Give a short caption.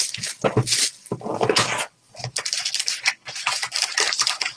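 Trading card boxes and foil packs being torn open and handled: irregular bursts of tearing, crinkling and rustling of wrappers and cardboard.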